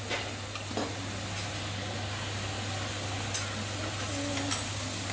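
Raw pork belly sizzling steadily on a hot dome-shaped tabletop grill plate, over a steady low hum, with a few light clicks of metal tongs.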